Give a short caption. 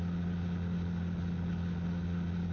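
Radio-controlled model helicopter heard close up from a camera mounted on it: motor and rotors running at a steady, unchanging drone as it hovers and creeps along.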